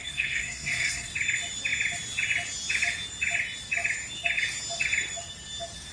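A wild animal's rhythmic chirping call in tropical forest: short, even chirps repeated about two times a second, stopping about five seconds in.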